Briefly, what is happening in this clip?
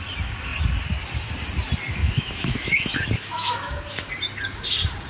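Birds chirping in scattered short calls, with a few brief whistled notes, over a low irregular rumble.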